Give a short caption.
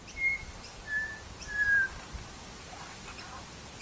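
Pied butcherbird singing: a string of short, clear fluting notes and pitch glides, spaced irregularly.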